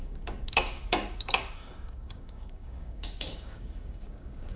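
Socket ratchet and wrench working a bolt loose: a few sharp metallic clicks and clinks, most of them in the first second and a half and a pair more about three seconds in.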